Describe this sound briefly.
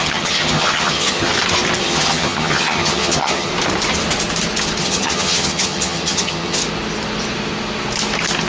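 Claws and paws of a pet skunk and a Yorkshire terrier clicking and tapping on a hard floor as they trot around. The taps come irregularly, in quick clusters.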